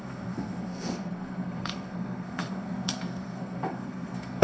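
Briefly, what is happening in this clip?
Clay casino chips clicking against each other and onto the craps table as bets are stacked and placed.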